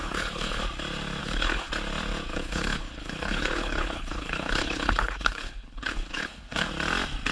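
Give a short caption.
Yamaha dirt bike's single-cylinder engine revving up and down as it is ridden over a rough, rocky trail, with clatter and knocks from the bike over the bumps.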